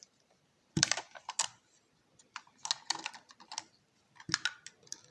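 Clicks and plastic rattles of a clear plastic waterproof action-camera housing being unlatched and opened by hand, in several short bursts of clicking.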